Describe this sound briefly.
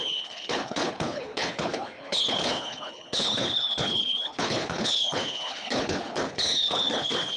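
A rapid volley of aerial fireworks: sharp bangs and crackles follow one another throughout.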